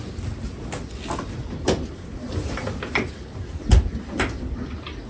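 Handling noises in a stone barn as a cow is held for vaccination: a few sharp knocks and clicks over low shuffling, the loudest knock about four seconds in.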